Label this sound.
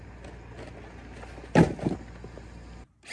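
air pump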